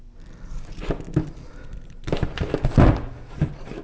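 Wire strippers stripping the insulation off the end of a gas oven igniter's lead wire: scattered small clicks, then a cluster of sharp snaps from about two seconds in, the loudest about three seconds in.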